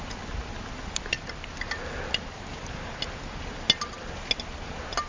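Wood campfire crackling: scattered sharp pops and snaps at irregular intervals, with a duller knock near the end.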